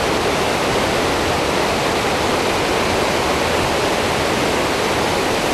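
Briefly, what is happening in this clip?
River water flowing in a steady, full rush.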